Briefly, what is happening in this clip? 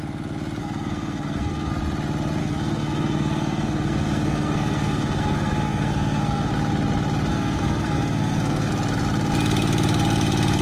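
Kubota two-wheel walking tractor's single-cylinder diesel engine running steadily under load while ploughing mud, growing louder.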